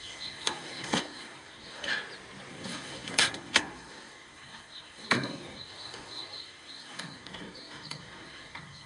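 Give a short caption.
Scattered sharp knocks and clicks of a nail being bent over and tools handled.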